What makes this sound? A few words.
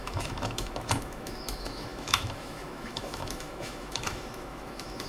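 computer keyboard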